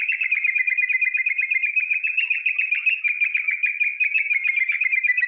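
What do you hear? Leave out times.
Male white-rumped shama singing: a run of sharp whistled notes sweeping up and down.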